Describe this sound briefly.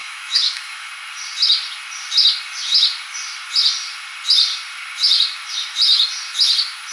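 A small songbird chirping over and over.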